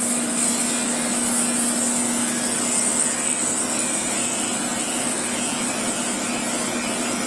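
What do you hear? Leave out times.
Corded electric dog-grooming clipper running steadily, its blade cutting through the coat on a dog's legs. It gives a constant hum under a bright hiss.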